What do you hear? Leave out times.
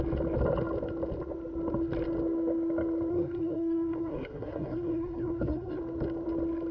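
Steady mechanical hum holding one constant tone, with scattered small knocks and scrapes. It is picked up by a helmet-mounted camera during a spacewalk, where no air carries sound and only vibration passing through the suit and camera housing reaches the microphone.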